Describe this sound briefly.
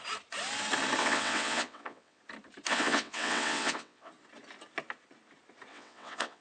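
A handheld power driver with a socket extension spins out the 10 mm bolts under a 2006 Toyota Tacoma's factory stereo.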